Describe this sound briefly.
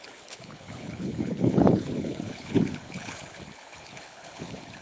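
Gentle splashing and lapping water from a dog and a person swimming, with scattered small splashes.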